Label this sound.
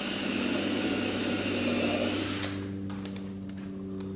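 cordless drill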